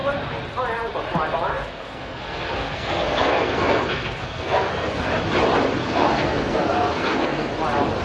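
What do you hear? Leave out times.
Eurofighter Typhoon's twin EJ200 turbofan jet engines as the fighter flies close past.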